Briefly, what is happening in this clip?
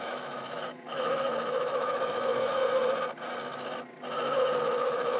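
Left-hand-flute end mill cutting the cast iron of a lathe tailstock housing in light passes at about 450 RPM, with a steady ringing tone from the cut.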